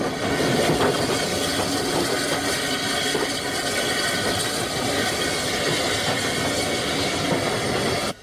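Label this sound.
steam locomotive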